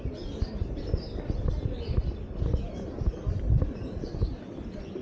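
Footsteps on stone paving, about two steps a second, steady walking pace, over faint street background noise.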